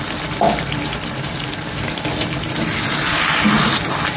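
Fish curry simmering and bubbling in an open pan, with a single sharp clink about half a second in. Near the end a ladle stirs through the thick gravy, a louder wet scraping.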